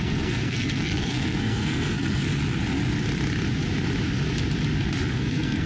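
Dozens of enduro dirt bikes accelerating together off a mass start: a dense, continuous blend of many engines revving at once, loud and unbroken.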